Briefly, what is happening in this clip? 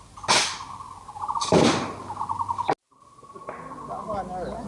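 Sharp clacks and knocks of an honor guard's rifle drill, the M1 Garand rifles being slapped, spun and grounded.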